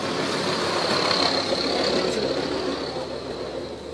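A road vehicle passing by, its engine and tyre noise swelling to a peak about halfway through and then fading away.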